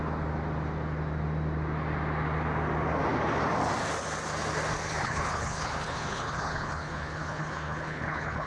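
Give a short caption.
Union Pacific six-axle diesel-electric locomotives (lead unit an SD70M) approaching at speed.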